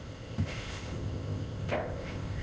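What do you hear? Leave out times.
Steel bricklaying trowel tapping on clay bricks.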